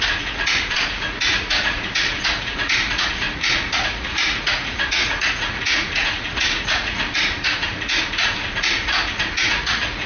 enscherange, rackesmillen, belt drive
Inside the historical mill, in a room at the ground floor directly behind the mills running water wheel. The sound of the bell drive running with a constructed imbalance here that operates the mechanics in the first floor.
Endcherange, Rackesmillen, Riemenantrieb
Innerhalb der Mühle in einem Raum im Erdgeschoss direkt hinter dem laufenden Wasserrad. Die Känge des Riemenantriebs der hier mit einer Unwucht konstruiert die Maschinerie im 1. Stock antreibt.
La roue du moulin. Le bruit de l’eau qui s’accumule dans les espaces de la roue à aubes et qui commence à actionner la roue.
Kiischpelt, Luxembourg, 23 September 2011, 19:09